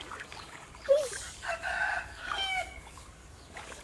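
A rooster crowing once: a long call that starts sharply about a second in, holds, and falls away near three seconds. Short high chirps repeat about three times a second behind it.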